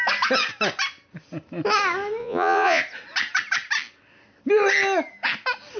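A young child laughing in several high-pitched bursts.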